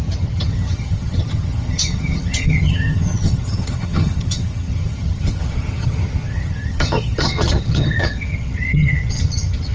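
Light clicks and clinks of a hand tool and metal parts being handled at the car's floor, with a quick cluster about seven seconds in and a dull knock about nine seconds in, the loudest sound, over a steady low hum. A few short chirps come through in the background.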